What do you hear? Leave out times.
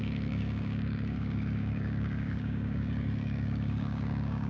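P-51 Mustang's V-12 Merlin engine idling steadily, a constant low drone with no change in revs.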